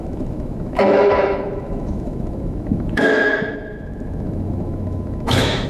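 Sharp single strikes on a drum kit, three of them about two seconds apart, each ringing out for under a second.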